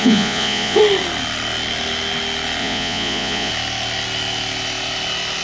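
Electric carving knife running steadily as it cuts through a foam mattress, a constant high motor whine. Two short voice sounds come in the first second or so.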